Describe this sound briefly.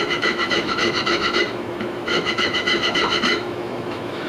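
Rasp filing the inside of a wooden rifle buttstock's inletting in quick, even back-and-forth strokes, in two runs with a short pause between, relieving high spots so the receiver fits.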